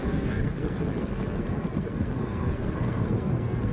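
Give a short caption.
Small motorbike running steadily at road speed on a wet road, with wind rushing over the microphone.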